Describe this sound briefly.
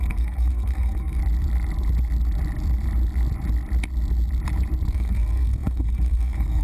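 Mountain bike rolling over a dirt singletrack, heard through a bike-mounted camera: a loud, steady low rumble of wind and vibration on the microphone, with scattered clicks and rattles from the bike bumping over the trail.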